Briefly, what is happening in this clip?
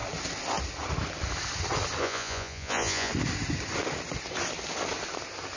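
Footsteps and shuffling on rubber playground tires and wood-chip mulch.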